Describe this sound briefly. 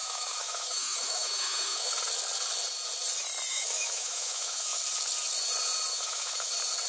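DeWalt angle grinder with its disc against steel, grinding down the weld bead on the welded end cap of a rectangular steel tube.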